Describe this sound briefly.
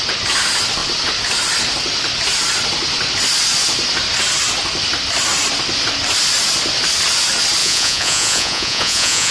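An automatic tube foil-sealing and capping machine running steadily.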